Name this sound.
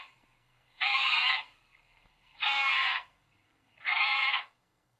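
grebe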